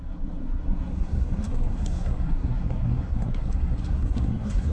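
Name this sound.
car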